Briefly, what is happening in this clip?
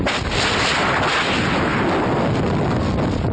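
Freefall wind rushing and buffeting hard against the camera microphone during a tandem skydive, a loud, unbroken roar with frequent sharp gusts.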